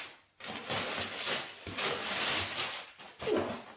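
Cardboard box and brown packing paper being handled and pulled apart: a dense, crackly rustling and scraping.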